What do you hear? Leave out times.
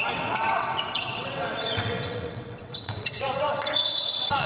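Live court sound of a basketball game on a hardwood floor: the ball bouncing, sneakers squeaking, and players calling out indistinctly, all echoing in a large hall.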